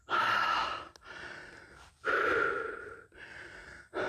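A man breathing hard: two loud, airy exhales about two seconds apart, each fading away, with quieter breaths between. He is out of breath and overheated after the climb.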